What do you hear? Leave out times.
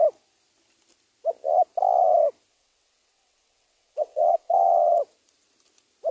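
Spotted dove cooing.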